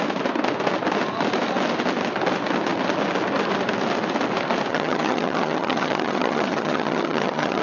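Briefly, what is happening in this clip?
A fireworks display firing without pause: a dense, steady stream of crackling and popping.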